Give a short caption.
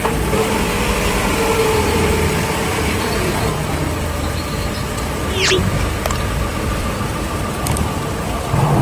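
Daewoo Nexia 1.6 16-valve E-TEC four-cylinder engine running with the bonnet open, a steady low engine note throughout.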